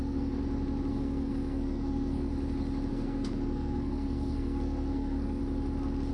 Sound effects > Vehicles
2005 New Flyer D40LF bus idling #1 (MiWay 0552)
I recorded the idling engine of a Mississauga Transit/MiWay bus. This is a recording of a 2005 New Flyer D40LF transit bus, equipped with a Cummins ISL I6 diesel engine and Voith D864.3E 4-speed automatic transmission. This bus was retired from service in 2023.